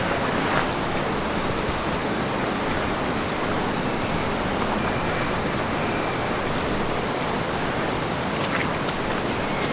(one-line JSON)
{"title": "Steinbachtal crossing 2 bridges, WLD", "date": "2011-07-18 11:35:00", "description": "Steinbachtal, walking slowly through the dell, crossing 2 small wooden bridges over the brook, WLD", "latitude": "51.39", "longitude": "9.63", "altitude": "232", "timezone": "Europe/Berlin"}